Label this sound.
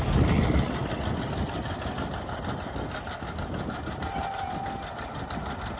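tractor engine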